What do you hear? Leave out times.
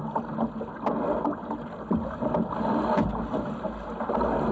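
Water rushing and splashing along the hull of a Sigma 8 metre racing yacht under sail, swelling and easing with each wave, with a few sharp knocks.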